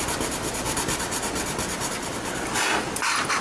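Prismacolor coloured pencil rubbed quickly back and forth on Bristol paper to lay a small colour swatch: faint, even strokes several times a second. Near the end come two brief, louder rustles as the paper is handled.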